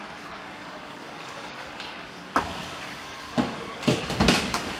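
Ice hockey play heard in the rink: sharp knocks and heavy thuds against the boards, one about two and a half seconds in, another a second later and a quick cluster near the end, over the steady rink background.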